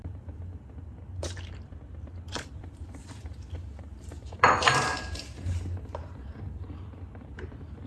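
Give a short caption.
Custard mixture being poured into a pot of hot milk.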